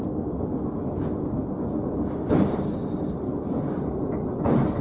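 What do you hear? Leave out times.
Sakamoto Cable funicular car running downhill, heard from inside its cab: a steady rumble of wheels on rails with a low hum, broken by a few short, sharp clunks.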